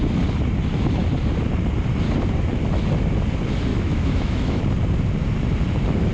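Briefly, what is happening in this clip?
Steady low rushing noise with no breaks: wind buffeting the microphone.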